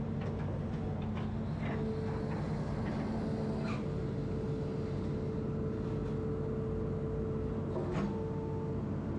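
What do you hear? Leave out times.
Diesel engine of an amphibious excavator running steadily under working load, with scattered metallic knocks and clanks from the machine at work.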